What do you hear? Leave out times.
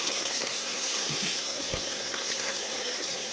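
Small whole bream (bluegill and sunfish) frying in hot oil in a crowded pan: a steady sizzle with scattered crackles and a few light knocks.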